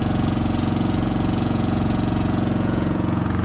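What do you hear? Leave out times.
Fishing boat's engine running steadily.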